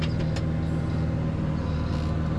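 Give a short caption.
Tractor engine running hard to drive a tractor-mounted eight-foot Farm King snowblower, heard from inside the cab. Its pitch sags at times as the blower bites into heavy, wet snow and loads the engine down.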